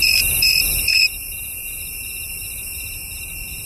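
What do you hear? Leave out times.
Crickets chirping at night.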